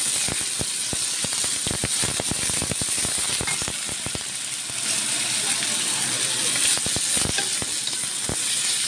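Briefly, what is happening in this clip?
Wooden spatula knocking and scraping against a steel wok in quick, irregular strokes as cucumber, carrot and wood ear mushroom are stir-fried, over a steady sizzle of the vegetables frying in oil.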